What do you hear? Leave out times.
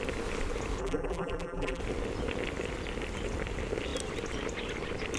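A tagine simmering over a wood fire: liquid bubbling and sizzling with a dense patter of small pops.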